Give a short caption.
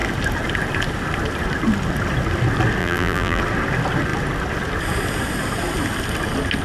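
Scuba diver breathing through a regulator, heard underwater: several breaths, each a short high hiss of inhalation and a louder burst of bubbling exhalation, over a steady underwater background noise.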